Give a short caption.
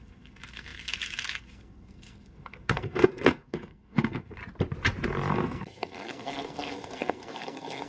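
Iceberg lettuce leaves torn by hand into large pieces over a plastic bowl.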